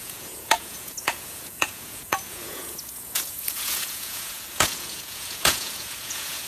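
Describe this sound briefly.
Machete chopping through a cassava stem to cut it into planting cuttings.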